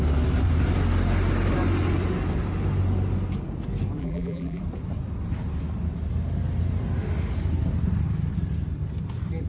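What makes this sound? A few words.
vehicle engine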